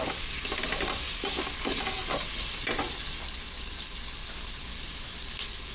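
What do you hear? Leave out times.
Onions and garlic sizzling in the nonstick inner pot of a Power Pressure Cooker XL on its sear setting, with a wooden spoon stirring them and knocking against the pot now and then.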